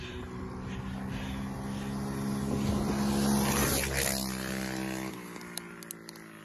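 A small engine running steadily, growing louder up to about three and a half seconds in and then fading, its note shifting about five and a half seconds in.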